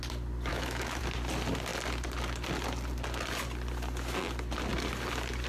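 Plastic bags crinkling and rustling in irregular crackles as hands dig through the plastic liner of a shipping box and handle the fish bags.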